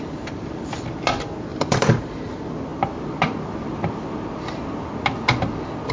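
Irregular clicks and taps of hands handling an HP T5745 thin client's sheet-metal and plastic case, with small tools being picked up and set down on the bench.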